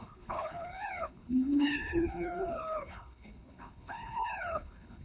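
Black kitten mewing three times in high, thin calls: a short rising one, a longer one falling in pitch, then a short arched one. A low rising hum sounds briefly beneath the second call.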